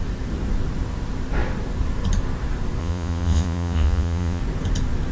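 Computer mouse buttons clicking a few times, sharp short clicks roughly a second apart, over a faint low steady hum.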